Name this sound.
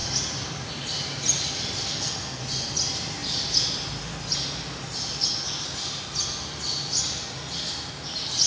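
bird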